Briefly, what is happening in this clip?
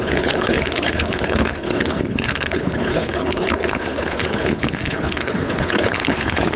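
Bicycle rolling along a paved road: steady tyre and wind noise with frequent sharp clicks and rattles from the bike.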